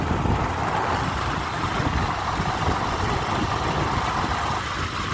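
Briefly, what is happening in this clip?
Motorbike riding along an open road.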